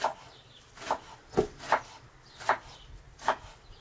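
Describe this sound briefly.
Kitchen knife chopping onion on a wooden cutting board.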